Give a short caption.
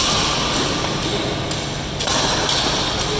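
Badminton rackets striking shuttlecocks in a feeding drill.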